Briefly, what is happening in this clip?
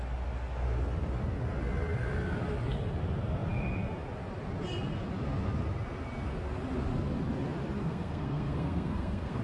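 Street traffic heard from a moving bicycle: passing cars and motorcycles over a steady, uneven low rumble, with a few short high chirps now and then.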